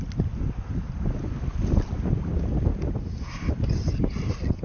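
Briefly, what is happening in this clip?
Wind buffeting the microphone, a loud, uneven low rumble.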